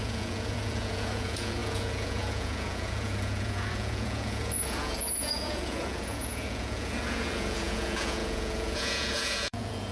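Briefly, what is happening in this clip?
Komatsu PC75 excavator's diesel engine running steadily under working load as it digs and loads soil into a dump truck, with a few knocks from the bucket and boom.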